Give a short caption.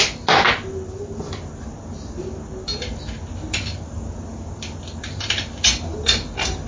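Metal hardware clinking as nuts, washers and bolts are handled and fitted by hand to a steel rotisserie bracket.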